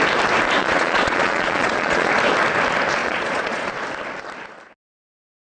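Audience applauding, fading out over the last second or so and ending abruptly about four and a half seconds in.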